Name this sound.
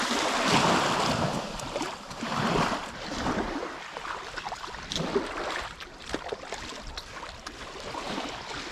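waves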